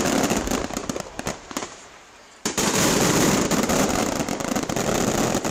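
Fireworks display: aerial shells bursting with loud, rapid, dense crackling. The first volley dies down about two seconds in, and a second starts abruptly just before three seconds in.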